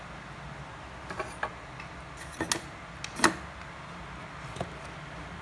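A few light clicks and taps of small tools being picked up and set down on a repair bench, the sharpest about three seconds in, over a steady low hum.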